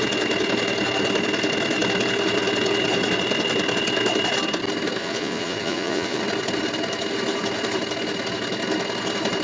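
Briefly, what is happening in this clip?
Lathe motor running steadily as an improvised buffing machine, its spinning wheel sanding and polishing a carabao-horn slingshot frame pressed against it, with a steady high whine.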